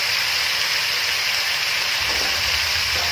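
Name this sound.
frying food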